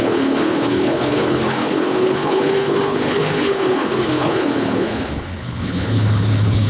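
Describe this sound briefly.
383 cubic-inch stroker built on an LT1 small-block Chevy V8, running on an engine dyno.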